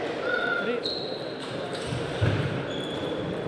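Table tennis serve and opening rally: the plastic ball ticking off bats and the table, with short squeaks of shoes on the court floor and a heavier thump a little past halfway.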